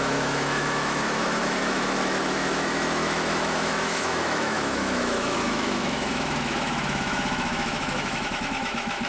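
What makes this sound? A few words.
small engine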